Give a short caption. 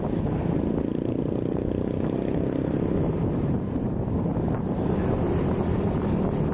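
Motor scooter riding steadily through traffic, its engine running under a constant low rumble of wind buffeting the microphone.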